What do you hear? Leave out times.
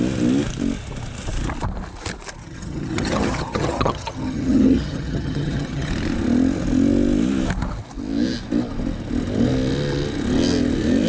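KTM enduro dirt bike's engine revving up and down over and over as it is ridden along a trail.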